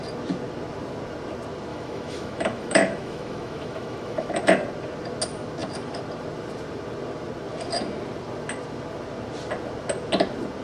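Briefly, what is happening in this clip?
Metal parts and tools handled during lathe chuck setup.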